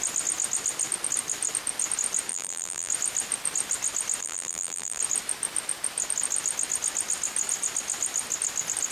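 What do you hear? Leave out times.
Crickets chirping in rapid, even pulses.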